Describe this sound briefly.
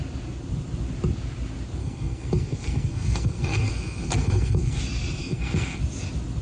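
Newborn kittens suckling at the mother cat: irregular soft clicks and smacks from their mouths at the teats.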